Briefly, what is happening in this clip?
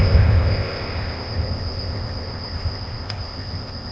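Insects trilling in a steady high chirr, with vehicles passing on the road.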